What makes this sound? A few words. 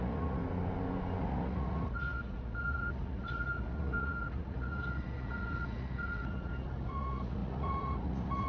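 forklift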